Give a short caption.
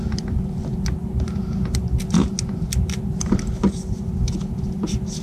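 Small metallic clicks and scrapes of a feeler gauge being slid between the two halves of a boat's propeller-shaft coupler, checking the gap for engine alignment.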